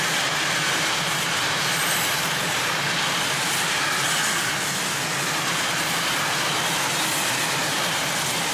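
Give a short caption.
Freight train passing close by at speed.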